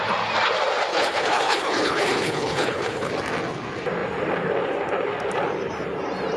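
Jet fighter flying past overhead: steady rushing jet-engine noise.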